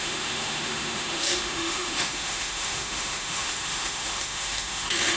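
Small Lego motor-driven robot running, with its gear train and treads whirring steadily as a rack-studded program card is drawn through the gears. The card is a straight program, so both treads turn the same way. A few light clicks sound, with a sharper click about five seconds in.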